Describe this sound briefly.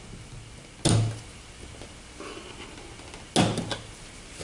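Scattered clicks and taps of small metal and plastic parts being handled and pushed into place in an open version 2 airsoft gearbox shell.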